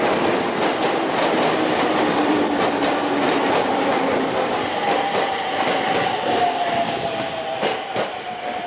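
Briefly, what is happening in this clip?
Sotetsu 10000 series electric train arriving and braking to a stop, its Mitsubishi three-level IGBT VVVF inverter whining in tones that shift in pitch, with wheels clattering over rail joints.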